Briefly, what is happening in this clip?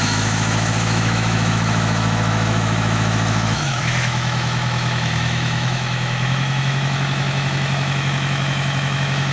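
Diesel engine of a Schwing Stetter SLM 2200 self-loading concrete mixer running steadily while its hydraulic loading bucket works.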